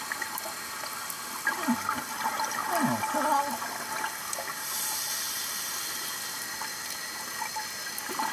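Scuba diver breathing through a regulator underwater: a hissing inhale at the start, a stretch of bubbling, gurgling exhaust between about one and three and a half seconds in, and a second hissing inhale about five seconds in.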